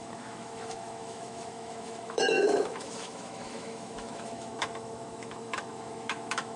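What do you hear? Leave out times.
Metal spoon stirring and scraping around a glass bowl of egg-and-cream custard set over a saucepan as a double boiler, with scattered light clinks against the glass.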